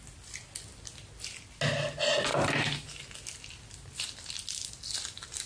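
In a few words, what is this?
slime bag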